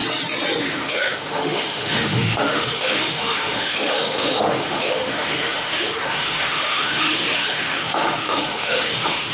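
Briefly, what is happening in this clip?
Metal spatula scraping and clinking irregularly against an aluminium kadai as onions and ginger-garlic paste are stirred, over a steady sizzle of frying.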